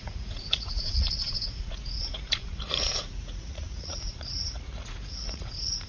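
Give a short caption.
Ripe cashew apples being bitten into and chewed, with a few short wet bites spread through. Insects chirp in short repeated trills throughout.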